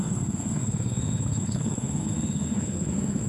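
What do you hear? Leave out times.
Insects droning steadily at a high pitch, with a few short paired chirps, over a constant low rumble.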